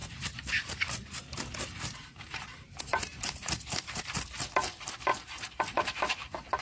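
A knife scraping scales off a raw fish held against a metal plate: quick, irregular scrapes and clicks, which grow denser and louder from about two and a half seconds in.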